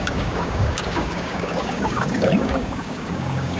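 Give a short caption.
Water washing against a small aluminium boat on a river.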